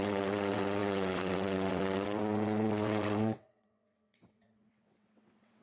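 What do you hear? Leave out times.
Jet go-kart's pulsejet engine running with a loud, ragged roar broken by many brief drop-outs.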